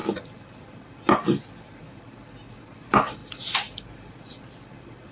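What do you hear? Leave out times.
Knife chopping marinated champignon mushrooms on a wooden cutting board.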